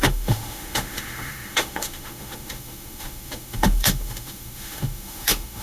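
A Crucial DDR5 memory module is pushed into a desktop motherboard's DIMM slot, with light knocks and handling thumps. Then come two sharp clicks about a second and a half apart, the second the loudest: the slot's retaining latches snapping shut as the module seats.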